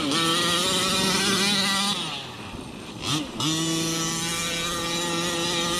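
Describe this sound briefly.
Bartolone-modified Rovan 45cc reed-case two-stroke engine with a Bartolone tuned pipe, in a Losi 1/5-scale monster truck, running at high revs.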